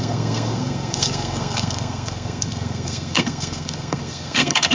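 A motor vehicle's engine running in the background, a low steady hum that swells about a second in and slowly fades. Near the end come a few sharp clicks and crackles.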